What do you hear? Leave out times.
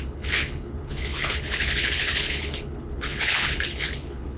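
Crinkly granola-bar wrapper being pulled from its box and worked open by hand.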